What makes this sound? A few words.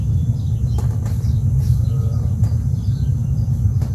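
bird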